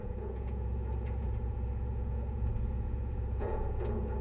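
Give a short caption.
A party fishing boat's engine running steadily, a low rumble with a steady hum.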